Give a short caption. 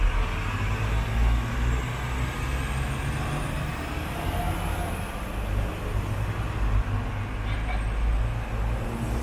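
Hong Kong double-decker tram running along the street, heard on board: a steady low rumble of wheels on the rails with motor hum, street traffic around it.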